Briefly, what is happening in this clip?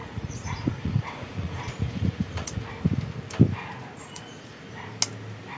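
Pruning shears snipping twigs and leaves off a small-leaved ficus bonsai, a string of sharp clicks with some leaf rustle.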